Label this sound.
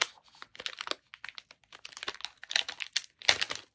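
plastic wrapper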